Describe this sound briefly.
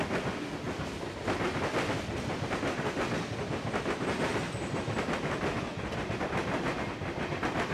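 Freight train of tank cars rolling past close by: steel wheels clacking over the rail joints in a steady stream, with the continuous rumble of the cars on the track.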